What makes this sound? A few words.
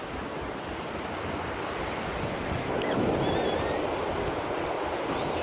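ocean waves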